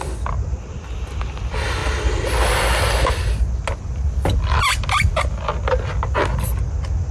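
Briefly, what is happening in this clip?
Two large clear balloons being blown up by mouth: breaths rushing into them.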